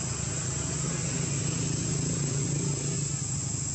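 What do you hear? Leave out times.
A steady high-pitched insect chorus, like cicadas, over a continuous low engine hum from a motor vehicle.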